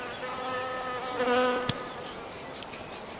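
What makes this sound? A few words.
insect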